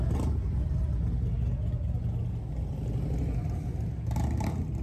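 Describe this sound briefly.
Motorcycle engines running on the street, a steady deep rumble that swells and eases.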